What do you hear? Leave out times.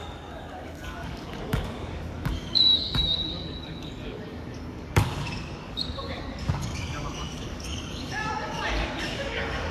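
Indoor volleyball play: the ball being struck and landing gives sharp thumps at intervals, and players' voices call out. All of it echoes in a large gym hall.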